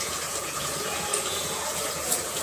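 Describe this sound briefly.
Chicken gravy simmering and sizzling in a steel pot, a steady hiss, with a few light clicks as tomato purée is scraped from a glass into it with a wooden spoon.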